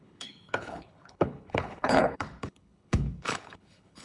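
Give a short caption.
Kitchen prep handling noises: a long run of short, sharp clicks, knocks and clinks from a cream pot, a metal bowl and a glass jar being opened, handled and set down on a worktop.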